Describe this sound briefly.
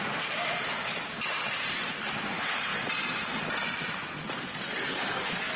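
Ice hockey game sounds: skates scraping the ice and sticks striking the puck, with spectators' voices in the background.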